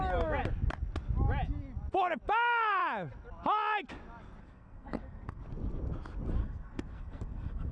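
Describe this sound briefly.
Men's voices shouting and calling out across the field with no clear words.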